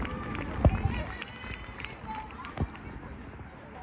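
Distant shouts and calls from footballers on the pitch, with a sharp thump about a second in and a softer one near three seconds.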